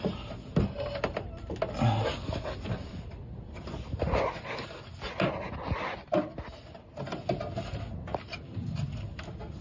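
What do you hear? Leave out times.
Plastic dryer front-panel parts being handled and pushed into place by hand: irregular knocks, clicks and rattles of plastic on plastic.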